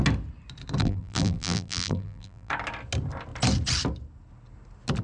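Cordless impact driver running in short, stop-start bursts as it backs the screws out of an old oil pump's cover, about a dozen bursts.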